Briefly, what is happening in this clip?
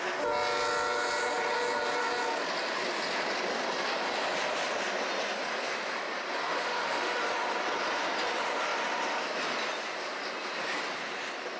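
Norfolk Southern GE ES40DC freight locomotive sounding its horn in a series of chord-like blasts, the last two long, as it approaches and passes.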